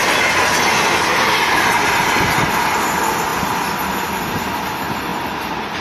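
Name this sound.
passenger train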